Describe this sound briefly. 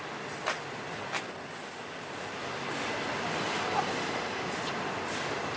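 A train passing: the steady rush and rumble of wheels on the rails.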